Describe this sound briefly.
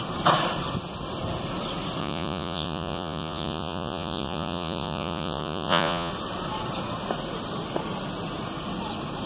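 Steady wind rushing over the microphone, with a few brief stronger gusts.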